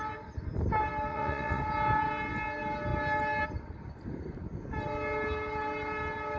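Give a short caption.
Indian Railways locomotive air horn sounding three long blasts with short gaps between them.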